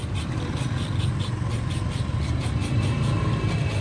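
Steady rumble of passing motorbike traffic, with a small metal hand grater scraping fresh coconut flesh out of a half shell into shreds in quick repeated strokes, about four a second.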